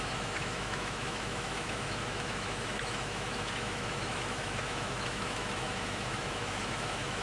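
Steady hiss of outdoor background noise, with a faint steady hum and a single small click about two and a half seconds in.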